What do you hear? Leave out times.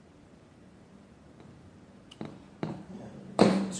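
Metal parts of an antique arithmometer's carriage clicking and clacking as a screw is worked loose and the carriage freed.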